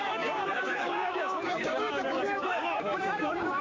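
A crowd of men talking and calling out over one another, a dense tangle of many voices with no single speaker standing out.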